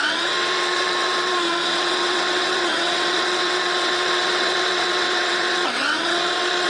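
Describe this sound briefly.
A 3D-printed gearbox driven by six 775 DC motors, spinning a small snowblower impeller with a steady high whine.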